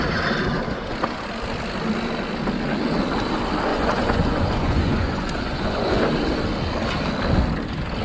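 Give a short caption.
Mountain bike riding along a dirt singletrack on Maxxis tyres (Assegai front, DHR II rear), picked up by a handlebar-mounted GoPro: a steady noise of tyres rolling over dirt, with a few brief louder knocks.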